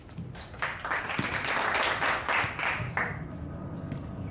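Hand clapping, a quick run of claps lasting about two seconds, beginning about a second in.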